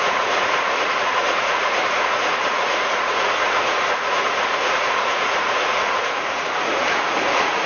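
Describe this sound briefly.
5 inch gauge model LNER L1 2-6-4T tank locomotive running on a rolling road, its driving wheels and motion turning on the rollers: a steady, unbroken rushing hiss.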